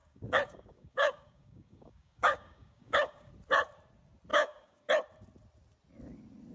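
A corgi barking in a string of eight short, loud barks at uneven spacing over about five seconds, then a low steady rumble for the last two seconds.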